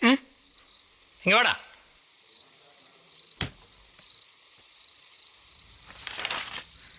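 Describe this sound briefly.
Crickets chirping in a steady, fast-pulsing high trill.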